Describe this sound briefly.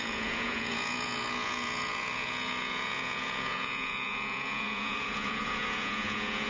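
1972 Honda CB350's air-cooled parallel-twin engine running hard at racing speed, with wind rush, its pitch rising and falling through shifts and corners.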